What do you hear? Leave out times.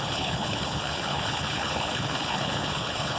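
Water running steadily from a garden hose and pouring into a fountain basin.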